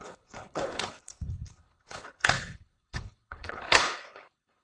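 Clear plastic packaging tray and a plastic radio-control transmitter being handled on a table: a run of short crinkles and knocks, the loudest about halfway through and near the end.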